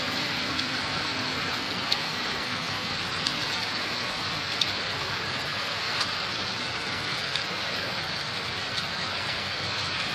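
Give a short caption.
Model train of coal hopper cars rolling past on the layout's track: a steady rushing hiss of metal wheels on rails. Late on comes a quick run of sharp clicks.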